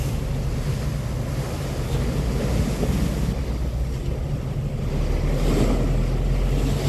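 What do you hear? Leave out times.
A pilot boat's engine runs steadily under churning water and spray squeezed between its hull and a tanker's side. The water surges into loud splashes several times, and wind buffets the microphone.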